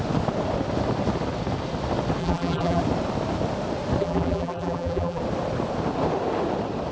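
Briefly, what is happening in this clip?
Motorcycle engine running at road speed with wind rushing over the microphone.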